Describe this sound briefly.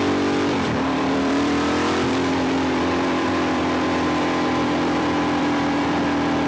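A 2005 Suzuki DRZ400SM's single-cylinder four-stroke engine is under way on the road.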